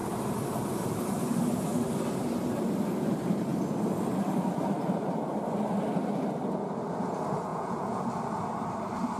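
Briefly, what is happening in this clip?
Red-and-cream diesel railcar train approaching on a curving single track, its engine and wheels growing steadily louder.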